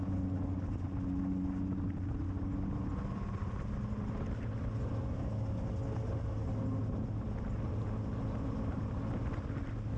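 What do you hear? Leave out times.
Four-cylinder stock car engine heard from inside the cockpit, running steadily at low speed as the field rolls slowly in line under caution.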